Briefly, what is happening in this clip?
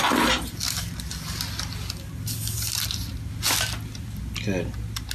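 A chiropractic neck (cervical) adjustment.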